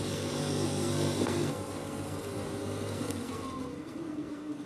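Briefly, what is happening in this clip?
Semi-automatic optical lens edger running, its motor humming and its grinding wheel shaping a clamped spectacle lens with a steady hiss.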